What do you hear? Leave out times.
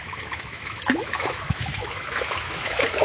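Shallow water sloshing and trickling with many small scattered splashes as a fine-mesh seine net is drawn through it.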